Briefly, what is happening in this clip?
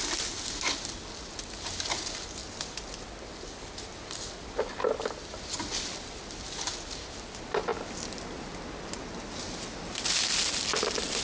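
Rustling of leaves and twigs as cornelian cherry branches are bent down and picked over, with a few light snaps or clicks.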